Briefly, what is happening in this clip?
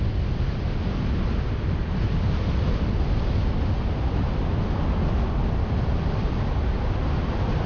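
Wind noise on the microphone of a car-mounted GoPro, over the steady road noise of the car driving.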